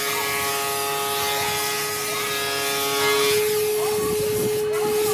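Small electric power tool running with a steady whine; part of its tone drops away about three and a half seconds in.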